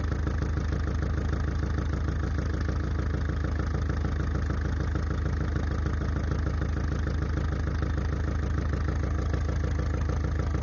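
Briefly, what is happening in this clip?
Citroën 1.6 HDi four-cylinder turbodiesel idling steadily, heard up close, with a fast, even diesel knock.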